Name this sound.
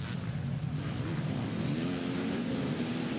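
motorcycle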